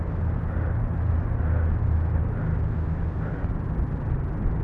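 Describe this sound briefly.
Steady low rumble of wind and movement noise on a body-worn camera's microphone while its wearer runs.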